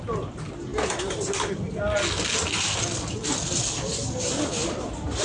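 Indistinct voices of people talking in the background, over a steady hiss of outdoor ambient noise.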